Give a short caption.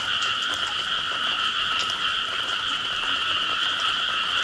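Dense chorus of frogs calling after rain: a steady, unbroken high trilling din, with fainter, lower croaks scattered through it.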